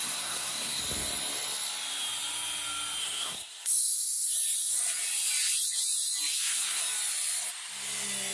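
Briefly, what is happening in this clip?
Workshop power tools running with a steady motor hum and the rubbing, sawing sound of material being worked. The sound changes abruptly several times, as short clips of different tool work follow one another.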